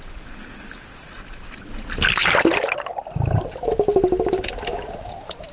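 Action camera plunging into shallow sea water: a splash and rush of water a little over one and a half seconds in, then muffled underwater sound with a bubbling gurgle.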